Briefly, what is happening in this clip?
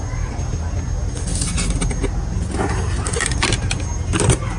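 Scissors snipping strips of double-sided adhesive tape, with the tape and the glass phone back panel being handled: scattered sharp clicks and snips in small clusters, with quiet rustling between.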